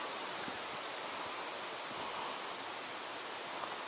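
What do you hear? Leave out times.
A steady, high-pitched insect chorus over a faint, even hiss.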